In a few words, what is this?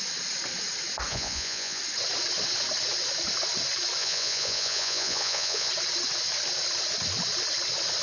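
knocking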